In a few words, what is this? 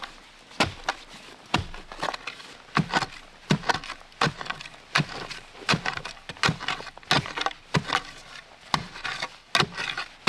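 wood chopping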